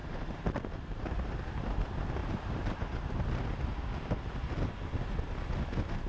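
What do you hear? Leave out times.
Steady wind rush buffeting the microphone of a motorcycle at freeway speed, with the 2016 Honda CB500X's engine and tyre noise under it.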